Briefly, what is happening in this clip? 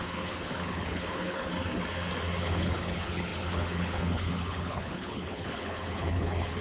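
Kubota DC-105X combine harvester running: a steady, loud engine drone with a dense mechanical clatter.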